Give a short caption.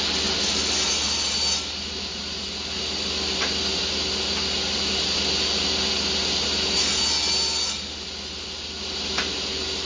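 Scattered light clicks and taps of handling.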